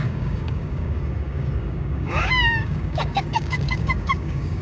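Steady engine and road rumble inside a moving car's cabin. About halfway through, a small dog gives one high whine that rises and then falls, followed by a quick run of short, high yips.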